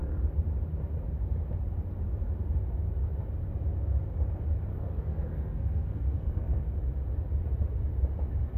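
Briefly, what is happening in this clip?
Freightliner Class 70 diesel locomotive passing under power at the head of a container train.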